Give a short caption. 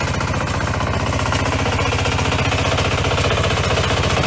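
Small single-cylinder engine of a two-wheel hand tractor running steadily under load as it plows flooded paddy mud, with a rapid knocking beat.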